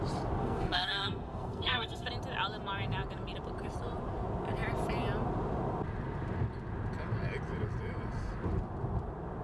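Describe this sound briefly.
Steady road and engine noise of a moving car heard inside the cabin, with a woman talking over it on and off.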